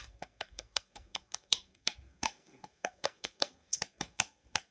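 Open-mouthed cheek slapping: both hands patting the cheeks in quick succession, about four pops a second, the pitch of each pop shifting as the mouth changes shape.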